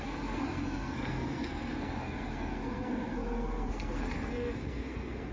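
Road traffic: motor vehicles driving past, a steady rumble of engines and tyres that swells slightly in the middle.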